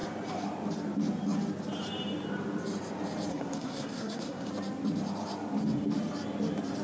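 Marker pen writing on a whiteboard: a quiet run of short scratchy strokes as words are written out.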